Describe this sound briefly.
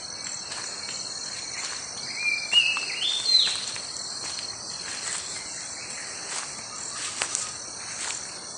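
Steady high-pitched chorus of insects.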